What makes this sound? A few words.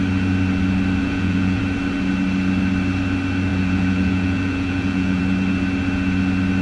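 turboprop engine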